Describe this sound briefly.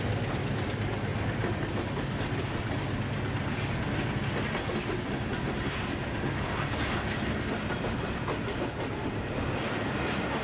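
Freight train cars rolling past close by: steady wheel and rail noise with scattered clicks of wheels over the rail joints.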